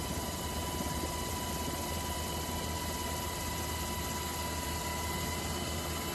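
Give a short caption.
Coast Guard helicopter heard from inside its cabin: a steady rotor and engine drone with a constant high whine over it.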